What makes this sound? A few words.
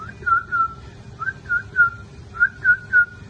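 whistling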